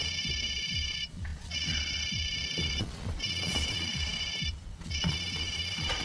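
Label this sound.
telephone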